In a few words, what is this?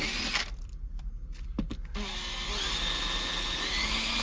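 drill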